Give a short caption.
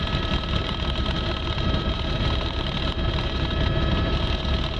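Helicopter cabin noise in flight: a steady low rotor and engine drone with a high whine held at a constant pitch, heard from inside the cabin.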